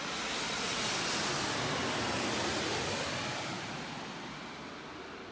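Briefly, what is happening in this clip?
Twin-engine jet airliner on final approach, landing gear down, passing low overhead.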